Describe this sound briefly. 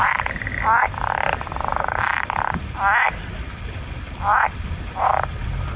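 Green water frogs croaking.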